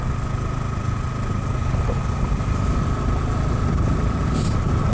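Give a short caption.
Vehicle engine running steadily on the move, a low even hum with a thin steady whine above it.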